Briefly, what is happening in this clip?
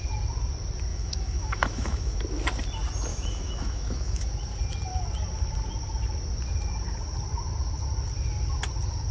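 Steady high-pitched insect drone, with many short chirping calls and scattered sharp clicks over a low rumble.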